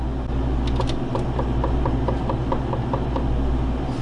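Electric oven touch-panel controls being pressed to set the bake temperature: one short high beep, then a quick run of short pips, about six a second, as the set temperature counts up. A steady low hum runs underneath.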